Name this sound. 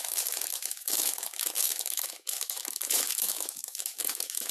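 plastic bag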